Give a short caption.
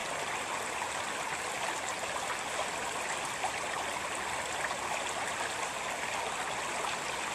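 Shallow stream running over a rocky bed: a steady rush of flowing water with trickling and gurgling over the stones.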